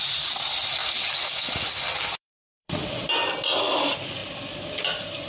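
Slices of raw banana going into hot coconut oil and deep-frying, the oil sizzling loudly as they hit it. The sound cuts out completely for half a second near the middle, then the frying sizzle carries on, a little quieter, with a few light clinks.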